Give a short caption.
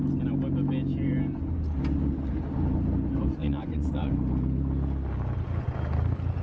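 Mazda Miata's engine running while driving.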